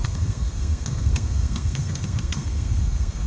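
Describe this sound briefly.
Typing on a computer keyboard: quick runs of keystrokes broken by short pauses, over a steady low hum.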